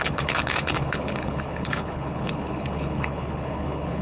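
Small sharp clicks and rustles of a sea-monkey egg packet being handled: a quick run in the first two seconds, then a few scattered clicks, over a low steady hum.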